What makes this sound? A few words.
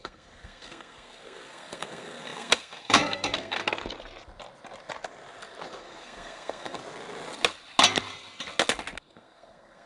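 skateboard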